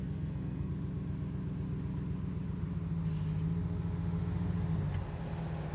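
An engine running with a steady low hum. A little after three seconds in its note strengthens, drops back just after five seconds, and comes up again about a second later.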